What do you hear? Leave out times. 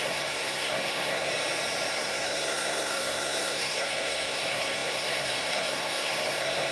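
Electric heat gun blowing steadily while it shrinks heat-shrink tubing over soldered wire leads.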